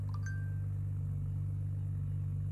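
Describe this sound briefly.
2020 Toyota Supra A90's turbocharged 3.0-litre inline-six idling right after a cold start, through a 4-inch single-exit stainless-steel exhaust, a loud, steady, deep drone.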